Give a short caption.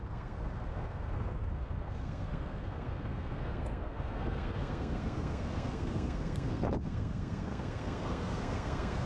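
Wind rushing and buffeting over an action camera's microphone while descending a ski slope at speed, with snow hissing and scraping under the edges.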